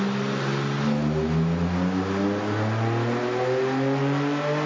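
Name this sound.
car engine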